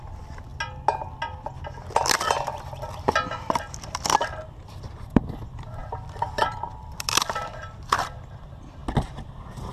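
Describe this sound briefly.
Hands pulling and shifting a torn cardboard box and the scrap items beside it: rustling, crackling cardboard with scattered knocks and light clinks, over a steady low hum.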